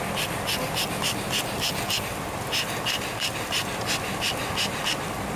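An animal chirping: a run of short high chirps, about three a second, with a brief break about halfway.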